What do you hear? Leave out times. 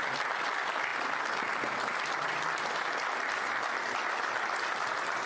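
A roomful of people applauding, dense and steady clapping.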